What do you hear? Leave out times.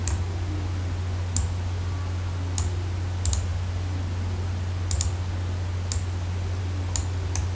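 Computer mouse clicking: about fifteen single clicks at irregular intervals, over a steady low hum.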